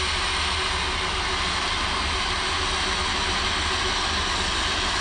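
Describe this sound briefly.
Fry's Sentinel steam locomotive No 7492 running slowly toward the listener: a steady hiss of escaping steam over a low, even rumble, growing slightly louder as it nears, with no separate exhaust beats.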